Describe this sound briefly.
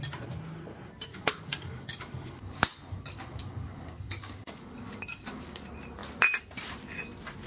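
Hand-hammer blows clinking on steel over a stake anvil made from a rusty steel post.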